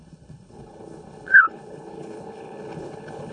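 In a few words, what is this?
whistle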